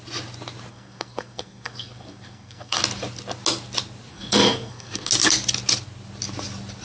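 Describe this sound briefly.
A printed label being peeled by hand off a plastic soap bottle.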